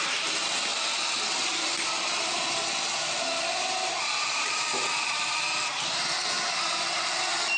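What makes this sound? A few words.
robot buzzer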